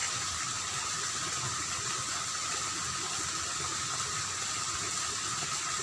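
Steady ditch-side ambience: a constant hiss with two steady high tones over a low rumble, with water running in the channel.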